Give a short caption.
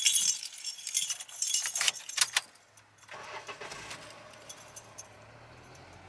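Street noise.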